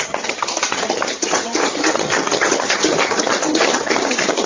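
Audience applauding, breaking out suddenly into a dense run of claps.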